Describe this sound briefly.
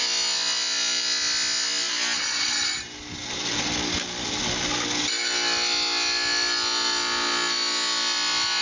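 Wet tile saw running, its diamond blade grinding through a glass beer bottle as the bottle is turned against it: a steady, high whining grind.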